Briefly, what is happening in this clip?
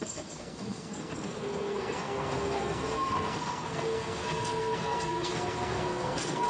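Railroad cars' steel wheels rolling on the rails with clicking and high flange squeal, heard from aboard a coach.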